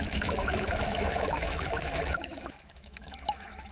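Water sound, loud for about two and a half seconds, then falling away to a faint wash with a few small clicks.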